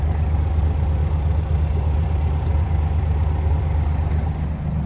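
Scania G400 truck's inline-six diesel engine idling steadily, a low even drone heard from inside the cab.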